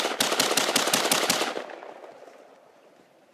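Colt 6920 AR-15 carbine firing a rapid semi-automatic string of about ten 5.56 mm shots in a second and a half, the reports echoing away afterwards. The rifle cycles through the string despite slush frozen into its ejection port overnight.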